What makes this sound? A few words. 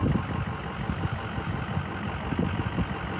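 background rumble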